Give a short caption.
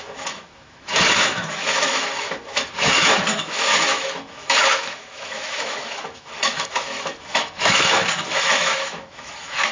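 Recoil pull-starter of a 5 hp Briggs & Stratton engine yanked over and over, about eight pulls, each a brief whir of rope and cranking engine that does not fire. The engine has no spark.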